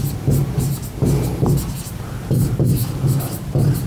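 Chalk writing on a blackboard: a run of short, separate scratching strokes as a word is written out.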